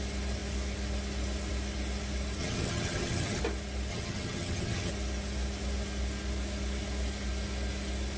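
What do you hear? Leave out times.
1991 Ford Econoline E350 van engine idling steadily, heard from underneath the van during a test run after its fuel tank selector valve was freed up.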